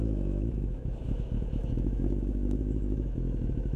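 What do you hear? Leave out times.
Kawasaki Ninja sport bike's engine running at low speed while ridden slowly over paving stones.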